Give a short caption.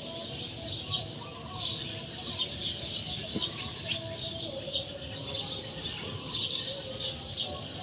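Many small birds chirping rapidly and continuously, faint, with no break.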